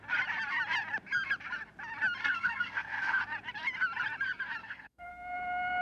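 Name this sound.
duck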